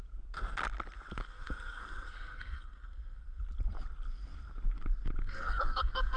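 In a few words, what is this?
splash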